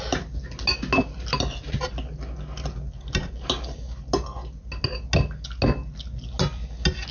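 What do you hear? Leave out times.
Spoons and chopsticks clinking against stainless steel bowls during a meal: many short, irregular clinks throughout.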